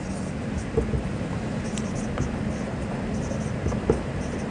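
Marker pen writing on a whiteboard: faint scratchy strokes in short runs, with a few soft ticks.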